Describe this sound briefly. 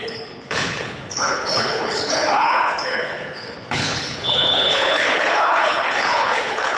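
Volleyball rally in a reverberant gymnasium.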